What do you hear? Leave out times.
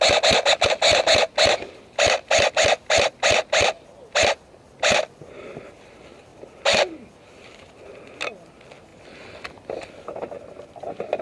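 Airsoft guns firing: a short rapid burst.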